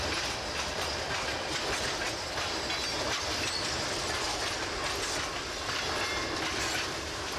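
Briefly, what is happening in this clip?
Freight train passing: a GE ES44AC diesel locomotive working as a mid-train helper goes by first.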